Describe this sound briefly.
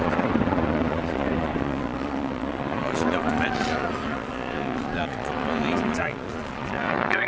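AH-64 Apache attack helicopter flying a display overhead.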